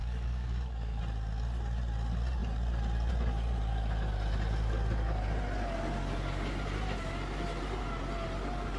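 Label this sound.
tractor engine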